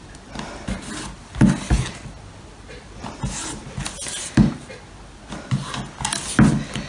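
Hands handling a cardboard box and pressing double-sided adhesive tape along its side: soft rubs, scrapes and light taps, a few at a time with short gaps between.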